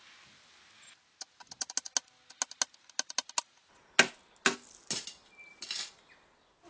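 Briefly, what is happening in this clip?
Angle grinder with a cut-off wheel cutting through a rusted steel window glazing channel on the glass, its whine shifting in pitch under load.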